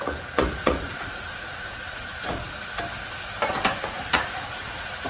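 Kitchen tongs clicking and tapping against a cast-iron skillet, about half a dozen scattered taps, as shrimp are put back into the pan. Beneath them, the broccoli and shrimp in honey-soy sauce sizzle faintly.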